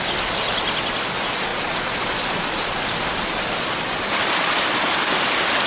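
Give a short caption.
Rushing river water, a steady hiss that fades in.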